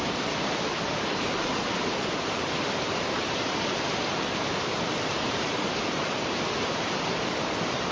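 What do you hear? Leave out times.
Fast, shallow river water rushing steadily over a stony riffle close to the microphone.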